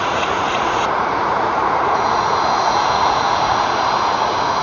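Boeing 737-800's CFM56-7B jet engines at taxi power: a steady roar, with a thin high whine coming in about two seconds in.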